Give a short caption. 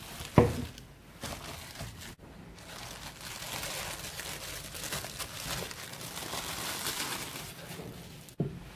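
A spoon knocking and scraping in a plastic food container as thick cooked orange pudding is spread flat, with several separate knocks.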